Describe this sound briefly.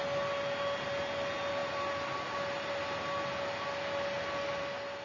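CNC PCB milling machine running: a loud high-speed spindle whine with steady pitched tones.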